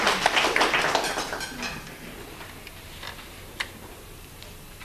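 Audience clapping dies away over the first two seconds, leaving a quiet room with a few faint scattered ticks.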